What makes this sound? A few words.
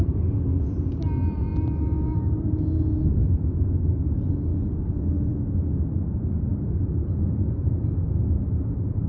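car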